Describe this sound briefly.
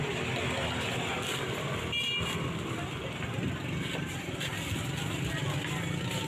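A motor vehicle engine running nearby.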